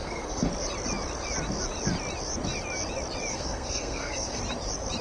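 An insect chirping in a steady high-pitched pulse, about three pulses a second, while small birds give short chirps over and over, over a low outdoor rumble. A soft low knock comes about half a second in.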